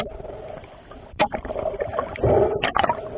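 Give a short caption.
Muffled underwater water noise heard through the camera, gurgling and bubbling, with several louder surges and a few sharp clicks.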